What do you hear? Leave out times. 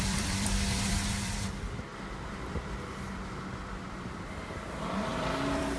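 Car engine heard from inside the cabin at highway speed.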